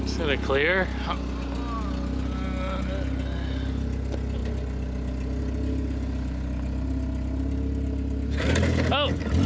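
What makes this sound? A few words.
car engine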